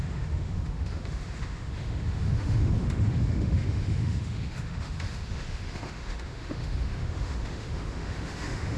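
Wind buffeting the microphone: a loud, rough low rumble that swells and eases in gusts, strongest near the end.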